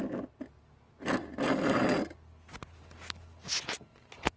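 Hands turning a small die-cast model airliner over close to the microphone. There are two scraping, rubbing bursts of about a second each, then a few light clicks and taps.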